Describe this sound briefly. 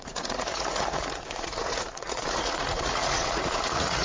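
Packaging being cut and pulled open by hand.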